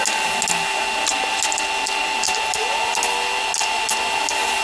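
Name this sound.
clicks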